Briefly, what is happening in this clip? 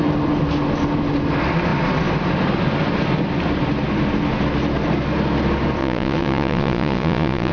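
Inside a Scania K93CRB single-deck bus under way: its rear-mounted nine-litre diesel engine and drivetrain running over road rumble, the engine note rising and falling as the speed changes.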